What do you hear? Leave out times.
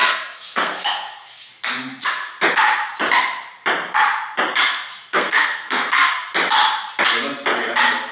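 Table tennis rally.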